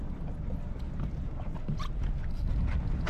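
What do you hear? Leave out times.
Boat underway on the water: a steady low rumble of wind and water.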